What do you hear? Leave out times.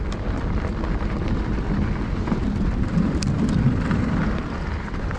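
Mountain bike tyres rolling and crunching over packed snow, with scattered clicks and rattles from the bike.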